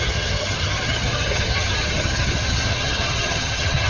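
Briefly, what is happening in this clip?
Water running from an outdoor tap into a plastic chicken drinker, a steady hiss.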